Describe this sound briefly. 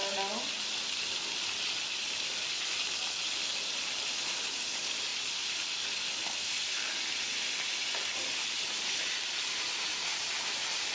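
Horse mackerel frying in hot oil in a wok: a steady sizzle, with a metal ladle stirring through it.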